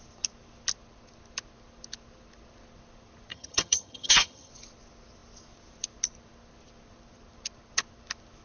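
Small plastic clicks and taps as the seats are worked off a toy playset's swing, scattered and irregular, with a louder cluster about three and a half seconds in. A faint steady hum runs underneath.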